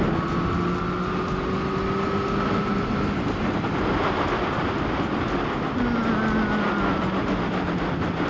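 Motorcycle engine running at road speed, with wind rushing over the action camera. Its pitch climbs slowly over the first few seconds and drops a step about six seconds in.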